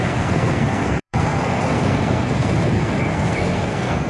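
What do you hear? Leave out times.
Class 461 electric locomotive passing close by.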